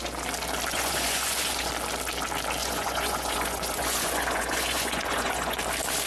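Chicken tinola broth boiling in a stainless steel pot, a steady bubbling crackle.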